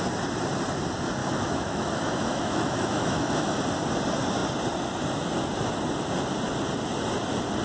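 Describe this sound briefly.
Heavy storm surf breaking against rocky cliffs, with white water churning below: a steady, unbroken rush of water in which no single wave stands out.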